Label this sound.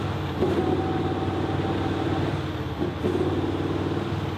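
truck engine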